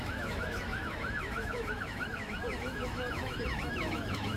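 Emergency vehicle siren on a fast yelp, its pitch rising and falling about four times a second.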